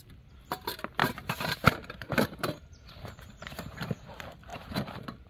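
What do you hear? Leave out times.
Rustling fabric and light knocks of a backpack being packed.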